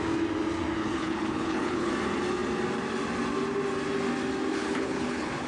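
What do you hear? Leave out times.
Engines of vintage-bodied dirt-track race cars running hard around the oval, repeatedly rising and falling in pitch as the cars accelerate and lift.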